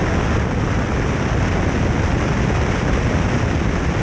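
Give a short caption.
Steady wind rush over the microphone of a car-mounted camera, with the tyre roar of a car driving along a gravel road.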